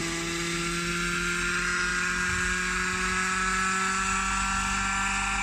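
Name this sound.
RC helicopter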